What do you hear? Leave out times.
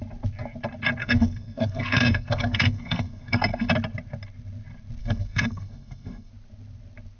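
Irregular knocks, clicks and rattles from the front of a soapbox cart being handled and worked on, close to the onboard microphone, over a low rumble.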